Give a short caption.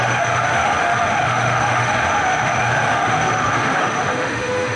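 CNC milling machine's spindle motor running steadily with a mechanical hum and whine while the tool-change command raises the quill.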